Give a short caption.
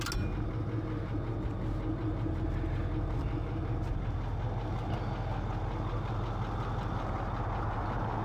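Tow truck engine idling steadily, with a few sharp metal clanks from the towing gear.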